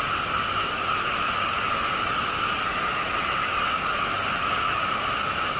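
Night insects calling: a steady, unbroken buzzing drone with a cricket chirping in a fast, even rhythm over it.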